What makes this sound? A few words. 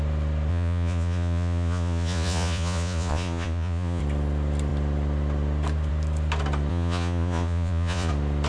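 harvester head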